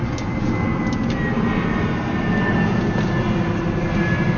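Steady low vehicle rumble, with a faint high whine slowly dropping in pitch, and a few light knocks and clicks in the first second as hockey sticks and gear are pulled from the back of a car.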